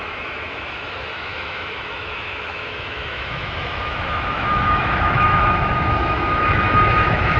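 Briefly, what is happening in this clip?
Boeing 737 airliner's jet engines as the plane passes close by.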